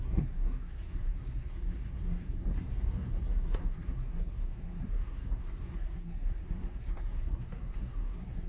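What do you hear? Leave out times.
Steady low rumble of wind on the microphone and road noise from a moving vehicle.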